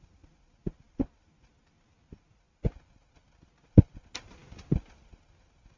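Irregular short clicks and knocks, about seven of them, over near silence.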